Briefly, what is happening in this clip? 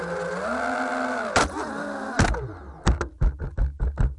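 FPV quadcopter's motors whining, their pitch rising and falling with the throttle.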